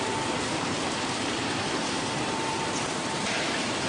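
Automatic PET bottle water production line running: a steady, dense machine noise with hiss, and a constant mid-pitched whine over it.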